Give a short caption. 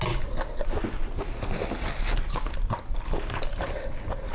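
Close-miked eating: a person biting and chewing a mouthful of noodle soup with crisp fresh greens, in many short, sharp, wet crunches and clicks.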